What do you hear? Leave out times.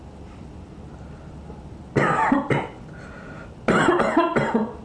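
A man coughing in loud fits.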